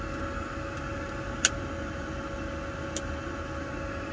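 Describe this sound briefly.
Steady whir of a diesel parking heater's fan running in a closed car cabin.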